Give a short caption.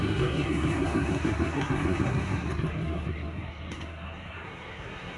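Diesel engine of the small locomotive X217 running steadily as the train moves.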